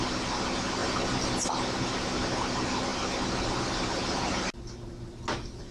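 Steady room-noise hiss with no speech, and a faint brief sound a little under one and a half seconds in. About four and a half seconds in, the hiss drops off abruptly to a quieter background, followed by a single short click.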